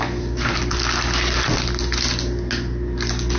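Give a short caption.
Crinkling and rustling of packaging wrap handled off camera, with several sharp crackles, over a faint steady room hum.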